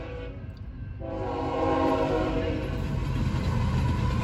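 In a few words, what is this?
freight train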